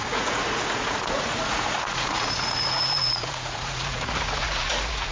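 A car pulling up slowly, its engine a low steady hum that comes in about halfway through, with a few faint clicks.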